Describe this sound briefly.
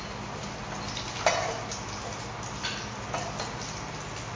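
Food frying in oil in a pan on a portable gas stove, a faint steady sizzle, broken by several sharp clicks and scrapes of a metal spatula against the pan and plate.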